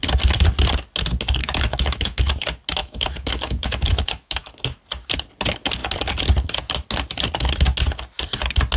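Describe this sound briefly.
Fast typing on a computer keyboard: a dense, irregular stream of key clicks from both hands, broken by a few brief pauses.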